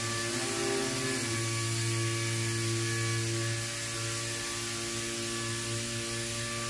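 Steady machine hum with a constant hiss over it.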